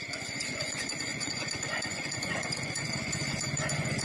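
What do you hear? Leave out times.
Newborn puppies suckling at their mother's teats.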